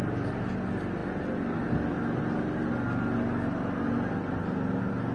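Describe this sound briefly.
Steady hum and rumble of motor vehicle engines running, with the engine note shifting now and then.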